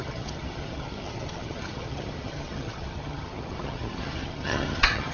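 Steady wind noise buffeting the microphone, with a brief noisy burst and a sharp click near the end.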